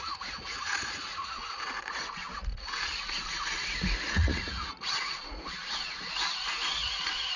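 Spinning fishing reel being wound in, with a steady mechanical whirr and clicking from its gears as line is retrieved. There is one dull knock about halfway.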